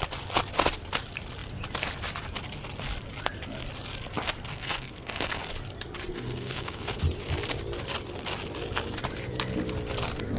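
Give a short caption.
Plastic courier mailers and poly bags being handled and pulled open by hand: irregular crinkling, rustling and tearing of thin plastic packaging.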